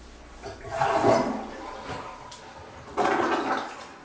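Two short wet, splashing bursts at a bathroom sink, about two seconds apart, each lasting under a second.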